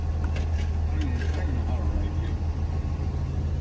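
Steady low hum of an idling vehicle engine, with faint voices talking underneath.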